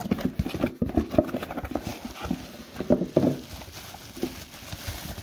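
Cardboard box being opened and a part unwrapped from bubble wrap: crinkling and rustling of plastic with irregular clicks and knocks of handling, dying down near the end.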